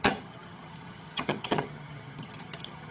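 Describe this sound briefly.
Plastic tiles of a Rubik's Magic Master Edition puzzle clicking and tapping against each other and the tabletop as they are folded and flipped. The clicks come irregularly, some singly and some in quick clusters.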